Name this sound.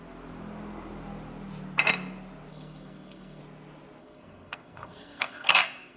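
puzzle pieces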